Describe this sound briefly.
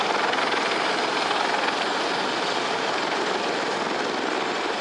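Airbus A320's jet engines running at low power as the airliner rolls along the runway after landing: a steady, broad rushing whine.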